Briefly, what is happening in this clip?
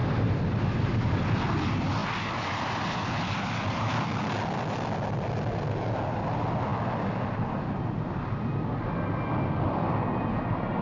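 Jet noise of an RAAF F-111's twin Pratt & Whitney TF30 turbofans during a low pass.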